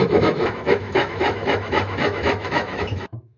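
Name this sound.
saw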